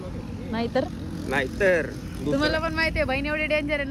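People's voices, exclaiming and then laughing in quick repeated bursts in the second half, over a steady low rumble.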